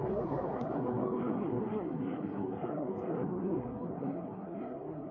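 Aermacchi MB-339 PAN jet trainer's Rolls-Royce Viper turbojet running at display power as the jet climbs overhead: a loud, deep rushing rumble that eases slightly toward the end, with a faint high whine slowly falling in pitch.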